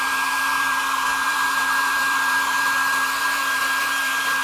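Handheld hair dryer running steadily on a damp paper cooling-towel sheet: an even rush of air with a thin, steady high whine over it.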